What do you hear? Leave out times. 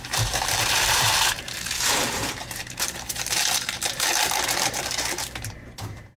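Trading-card pack wrappers crinkling and tearing as packs of 2022 Panini Select hobby football cards are ripped open and handled.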